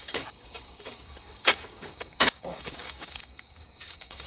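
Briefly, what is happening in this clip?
Insects chirring steadily on one high pitch, with scattered sharp clicks and knocks from hand work on a pickup truck's rear bumper and hitch.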